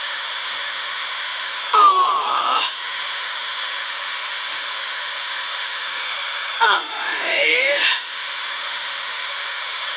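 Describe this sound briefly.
Steady hiss and low hum playing through a phone's speaker from the spirit-board app.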